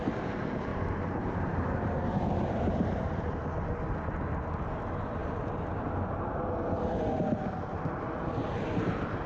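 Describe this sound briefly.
Steady road-traffic noise of cars and SUVs driving through a wide intersection.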